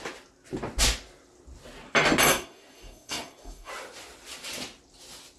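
Kitchen handling sounds from bread and utensils being moved across a counter and onto a parchment-lined tray: a few light knocks, with a louder clatter about two seconds in.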